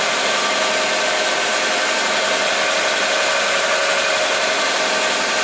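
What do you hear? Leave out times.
Car engine idling steadily, heard from beneath the car: an even hum with a held tone.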